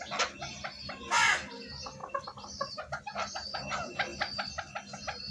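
Chukar partridges clucking in a quick series of short chuck notes, with one louder, harsher call about one and a half seconds in.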